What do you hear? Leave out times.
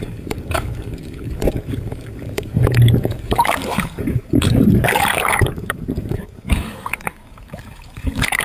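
Water gurgling and sloshing around a speargun-mounted camera, broken by irregular knocks and splashes as the speargun and shooting line are handled.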